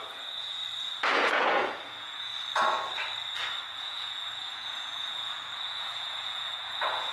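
Loud metallic clanking, two hits in quick succession about one and a half seconds in, then a lighter knock near three seconds and another near the end, as an old International Transtar truck's front bonnet panel is handled and swung up. A steady high cricket trill carries on underneath.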